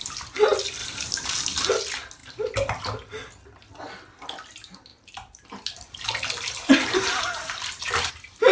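Water running and splashing in a bathtub, in two stretches with a quieter gap in the middle. Several short, high vocal sounds from a baby come through it.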